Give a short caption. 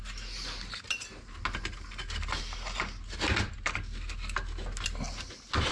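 Irregular clinking, clicking and knocking of small metal parts and hand tools while a long bolt and nut are fitted through a brush cutter's plastic starter housing, over a low steady hum.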